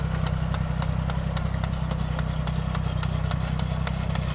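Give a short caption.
Kubota rice transplanter's small engine running steadily at work in a flooded paddy, with frequent sharp clicks over the low engine drone.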